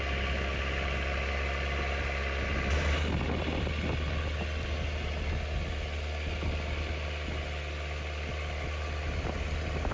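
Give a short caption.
Longtail boat engine running steadily at speed, with rushing water and wind noise.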